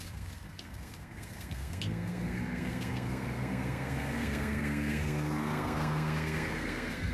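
A car approaching and passing close by. Its engine note rises as it accelerates, and the tyre noise swells to a peak about five and a half seconds in, then fades near the end.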